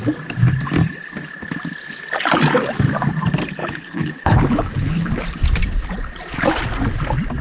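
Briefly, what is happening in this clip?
Canoe paddles dipping and pulling through the water, with water trickling off the blades.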